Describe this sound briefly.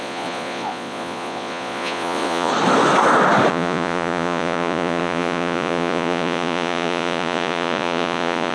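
Ocean waves breaking and washing up a beach in two surges.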